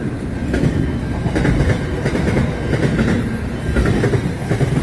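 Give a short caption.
Wagons and containers of an Aurizon freight train rolling past at speed: a steady loud rumble with a rapid clickety-clack of wheels over the rail joints.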